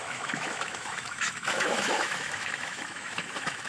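Pangas catfish thrashing at a pond's surface, a continuous patter of small splashes, with a bigger burst of splashing a little under two seconds in.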